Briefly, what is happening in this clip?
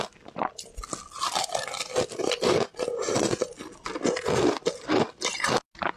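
Close-miked crunching of frozen shaved-ice chunks bitten and chewed in the mouth: a dense run of rapid, sharp cracks and crackles, bite after bite.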